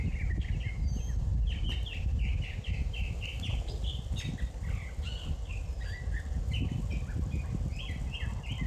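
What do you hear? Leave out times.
Songbirds chirping in many short, quick notes, several calls overlapping, over a low rumbling noise.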